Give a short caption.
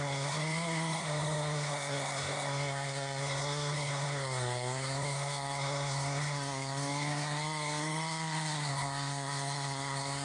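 Two-stroke chainsaw running at high revs under load in a portable chainsaw mill, ripping a log lengthwise. The engine pitch holds steady but dips briefly and recovers several times as the chain bogs in the cut.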